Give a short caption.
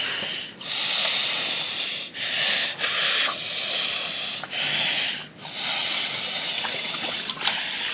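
A man hissing and breathing hard through an open mouth, in long noisy bursts broken by short pauses.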